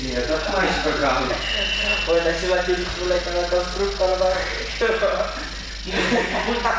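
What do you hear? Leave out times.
People's voices talking throughout, the words not made out, over a steady low hum.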